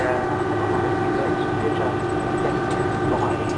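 Cabin sound of an Airbus A330-223 taxiing after landing, with its Pratt & Whitney PW4000 engines at idle. It is a steady rumble with several steady whining tones.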